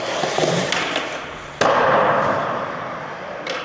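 Skateboard wheels rolling on a concrete skatepark floor, with a few light clicks of the board and one loud, sharp slap of the deck a little under two seconds in.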